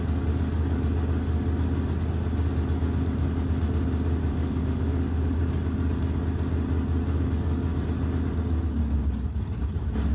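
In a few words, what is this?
truck engine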